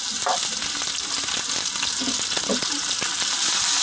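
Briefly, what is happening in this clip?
Sliced red onions and green chilies sizzling in hot oil in a metal frying pan, with a metal spoon clicking and scraping against the pan as they are stirred.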